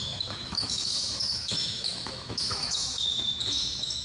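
A basketball bouncing on a gym floor during play, with sneakers squeaking on the court. Several sharp knocks stand out, the loudest about a second in.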